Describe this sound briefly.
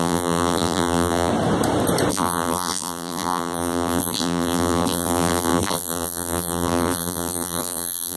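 Keys on a key ring jangling and the plastic shell of a car remote key fob clicking as it is handled and pressed back together.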